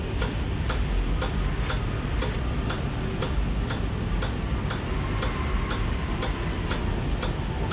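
Clock ticking steadily, about two ticks a second, over a low steady hum.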